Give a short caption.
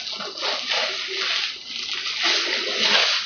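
Disposable plastic gloves rustling and squishing as bleach is worked through wet hair, in uneven strokes.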